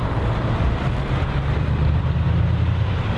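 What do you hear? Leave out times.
Heavy diesel truck engines pulling away one after another, a deep, loud engine note.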